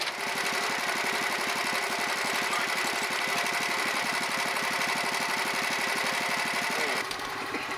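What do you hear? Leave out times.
Gasoline engine of a Norwood LumberMate portable bandsaw mill running steadily.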